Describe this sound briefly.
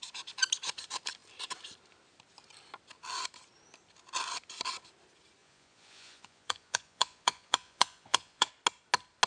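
Large knife blade working green bamboo.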